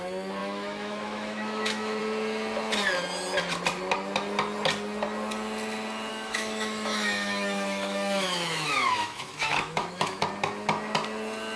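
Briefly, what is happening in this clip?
Electric centrifugal juicer's motor switched on, spinning up to a steady hum.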